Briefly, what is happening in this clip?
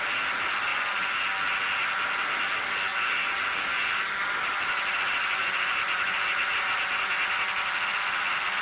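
DJI F550 hexacopter's six brushless motors and propellers buzzing steadily in flight, heard close from the onboard camera.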